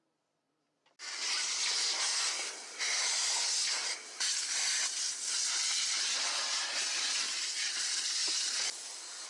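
Car wash vacuum sucking through its hose over a car's floor mat: a loud, steady hiss that starts about a second in, dips briefly twice, and drops a little near the end.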